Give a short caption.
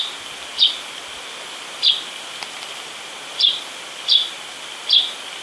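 Pheasant chicks peeping.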